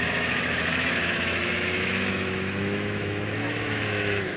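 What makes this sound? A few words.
SUV engine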